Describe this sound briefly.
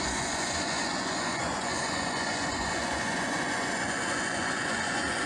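Handheld blow torch burning with an even, steady hiss as its flame heats an aluminum axle bearing housing, warming it so the housing expands and the bearing comes free.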